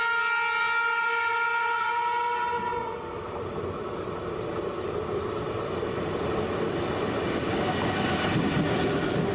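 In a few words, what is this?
freight train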